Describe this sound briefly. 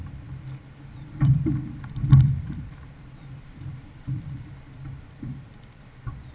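Rowing shell (men's pair) under way: a steady low rush of water along the hull, with several sharp knocks and clunks from the oars and riggers.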